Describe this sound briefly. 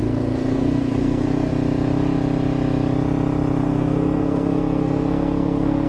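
Electric winch motor running under load with a steady whine as it pulls a rolled-over side-by-side back onto its wheels.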